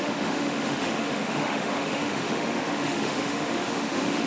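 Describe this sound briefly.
Running noise inside an R143 subway car in motion: a steady rumble with a constant hum, as a train on the next track passes close alongside.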